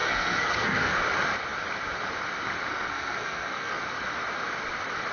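Shallow stream running over rocks: a steady rush of water, a little louder for the first second and a half.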